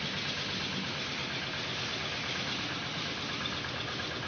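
A vehicle's engine running steadily under a constant, even rush of noise, with no changes in speed.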